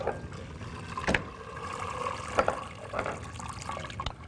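Cooking water running and dripping back into the pot through the holes of a stainless-steel pasta insert full of cooked penne as it is lifted out, with a couple of sharp clinks.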